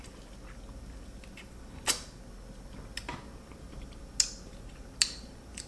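A person chewing and smacking on sauce-covered boiled seafood, with a few sharp wet clicks, four standing out about a second apart.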